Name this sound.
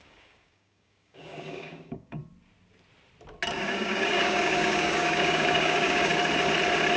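lathe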